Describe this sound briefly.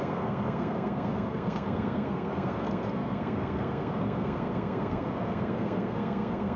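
E5-series Shinkansen running at speed through a tunnel, heard from inside the passenger cabin: a loud, steady rush of wheels and air with a low hum.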